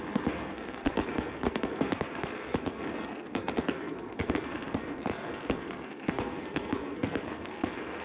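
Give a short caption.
Fireworks firing in a rapid, continuous barrage of bangs and bursts. It opens with one loud bang and a short lull.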